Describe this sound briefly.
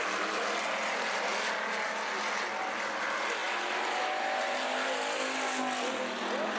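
Several dirt-track stock cars racing around a dirt oval, their engines revving up and down in pitch through the turns and straights. Loud and continuous.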